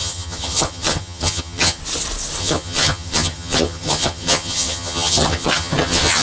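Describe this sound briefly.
A deck of tarot cards being shuffled by hand.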